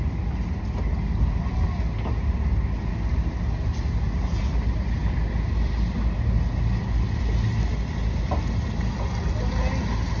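A speedboat's engine running steadily at low speed, a continuous low rumble.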